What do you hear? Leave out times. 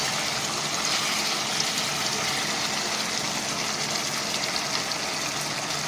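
Chicken pieces simmering in spiced gravy in a non-stick pan, a steady sizzle and bubbling, with a spatula stirring through them.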